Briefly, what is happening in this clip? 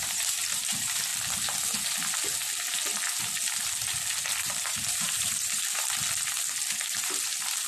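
Freshly added slices of ivy gourd (kovakkai) frying in hot oil in a wok.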